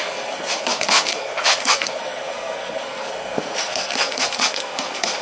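Pressurised air escaping from the rear cylinder of a Yamaha GP1200R three-cylinder two-stroke engine during a leak-down test, sizzling with irregular crackles that are busiest about half a second in and again around three and a half to four and a half seconds in. The leak shows the rear cylinder cannot hold pressure, which the owner takes for the reason it ran lean.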